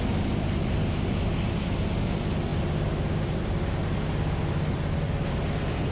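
Peanut-unloading conveyor running, with a stream of peanuts in the shell rattling and hissing as they ride up the belt and pour into a grain trailer. Under it runs a steady low machinery drone.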